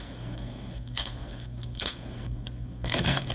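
A stack of 1990 Topps football cards, cardboard with a stick of bubble gum on top, handled between the fingers: three short sharp clicks about a second apart, then a soft rustle near the end.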